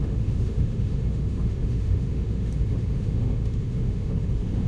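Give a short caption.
Steady low rumble of a car driving on a wet road, heard from inside the cabin.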